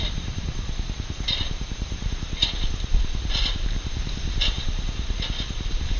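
Charcoal grill's crank handle being turned by hand, giving a short squeak about once a second over a steady low rumble.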